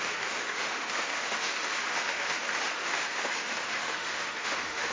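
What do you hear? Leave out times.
Audience applauding steadily, a dense even clapping from a full hall.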